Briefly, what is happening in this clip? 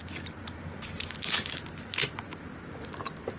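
Hands squishing and kneading slime, giving a dense run of sticky crackles and pops.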